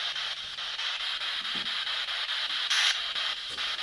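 Spirit box sweeping through radio frequencies: a steady hiss of static chopped in a fast, even rhythm, with a short louder burst of static about three seconds in.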